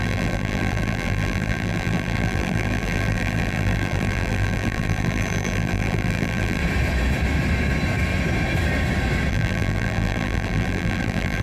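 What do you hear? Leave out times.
Empty coal hopper cars of a freight train rolling past: a steady rumble of steel wheels on rail, with a thin steady whine riding over it.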